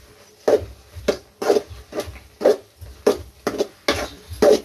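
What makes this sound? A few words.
spoon in pan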